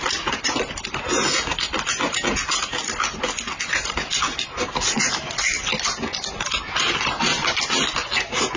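People eating close to the microphone: irregular crisp crunching and chewing of food.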